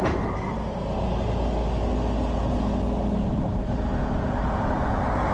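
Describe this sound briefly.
Flatbed tow truck's engine running steadily at idle.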